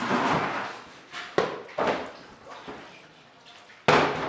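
Bread dough being worked by hand on a steel worktable: soft slaps and sharp knocks against the metal, the loudest a sudden bang near the end.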